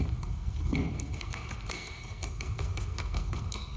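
A screwdriver turning a screw on the metal head of an electric band file: scattered light clicks and ticks of the tip and handle against the metal.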